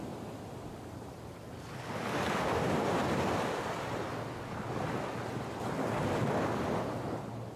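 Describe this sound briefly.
Surf.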